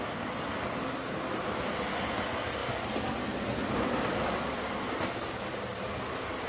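Dyson vacuum cleaner running steadily under suction, with a few faint ticks over the even motor and airflow noise.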